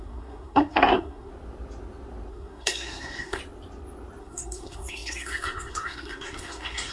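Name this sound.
wine pouring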